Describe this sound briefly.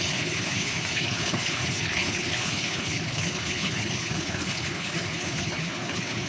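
Whole tilapia sizzling steadily in hot oil in a frying pan, a continuous even hiss.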